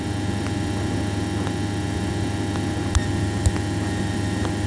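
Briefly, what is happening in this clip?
Cabin noise of a single-engine Piper Archer heard through the headset intercom: a steady low drone as it lines up on the runway.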